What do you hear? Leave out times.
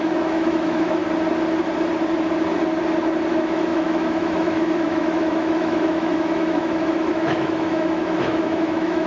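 Steady, loud drone of a docked car ferry's onboard machinery, an even hum with several fixed tones that does not change.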